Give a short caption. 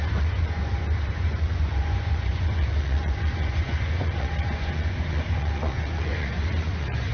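MBTA push-pull commuter train (HSP46 diesel locomotive with bilevel coaches) arriving at a station platform. A steady low rumble builds.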